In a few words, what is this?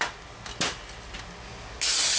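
carburetor cleaning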